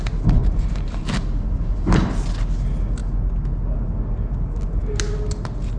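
Hand work on a pickup's light wiring: scattered sharp clicks and knocks of tools, zip ties and the wiring loom, with one louder rasping scrape about one and a half seconds in.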